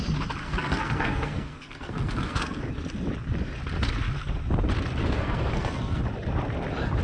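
Mountain bike descending a dirt singletrack at speed: wind buffeting the GoPro's microphone, tyre noise on the dirt, and frequent knocks and rattles from the bike over bumps, with a brief lull about one and a half seconds in.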